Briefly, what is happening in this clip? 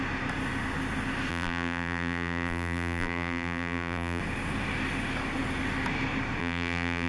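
Gas drilling rig machinery running steadily: a constant mechanical hum with a low steady tone, a few faint high whines that rise and fall, and occasional light knocks.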